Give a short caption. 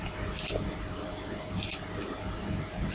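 Computer mouse buttons clicking, a few sharp clicks, some in quick pairs, as elements of a CAD sketch are picked and dimensioned.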